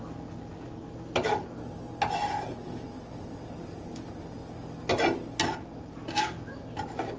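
A cooking utensil clanking and scraping against a pan as chopped onion, bell pepper and garlic are stirred in oil, about seven short knocks and scrapes at uneven intervals. A steady low hum runs underneath.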